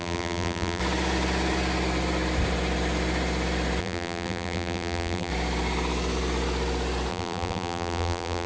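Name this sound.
car engine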